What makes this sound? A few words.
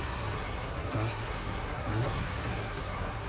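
motorcycle engine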